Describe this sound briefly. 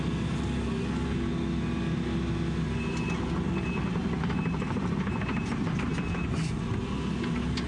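Excavator's diesel engine running steadily, heard from inside the cab, as the boom and bucket work soil. A few sharp clicks and knocks break in here and there.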